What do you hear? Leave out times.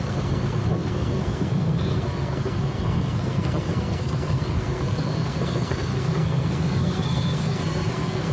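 Steady traffic and road noise from driving along a busy city road: a continuous low engine and tyre rumble with a haze of wind and passing vehicles, and a few brief faint high tones.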